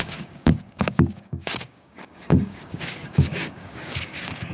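Several knocks and bumps from a phone being handled and set in place, and a car door being shut hard with a heavy thump about two and a half seconds in.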